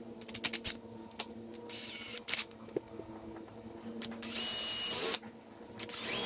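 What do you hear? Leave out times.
Cordless drill boring small holes into a wooden block: three short runs, the last two loudest, each with a steady whine. Light knocks and taps of the block and tools being handled come between the runs.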